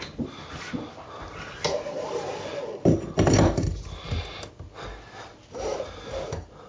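Rubbing and bumping as a pull-down faucet's spray hose is fed down through the sink into the wooden cabinet, with a louder bump about three seconds in.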